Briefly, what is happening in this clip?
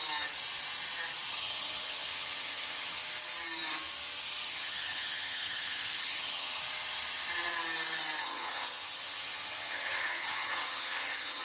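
Angle grinder with a thin cut-off disc cutting through steel sheet: a loud, hissing, abrasive screech over the motor's whine. The whine sags in pitch each time the disc bites into the cut and climbs back as it eases off, several times over.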